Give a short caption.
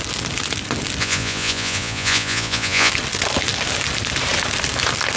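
Small campfire of sticks crackling.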